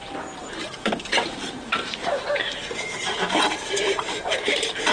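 Terracotta jug handled against a wooden beam: two sharp clinks, then scattered light knocks and rubbing.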